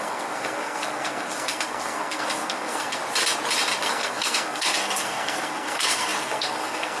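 Light clicks and clinks of the Snow Peak IGT Slim table's stainless-steel frame and parts being handled, a scattered run of small taps that is busiest in the middle, over a faint steady hiss.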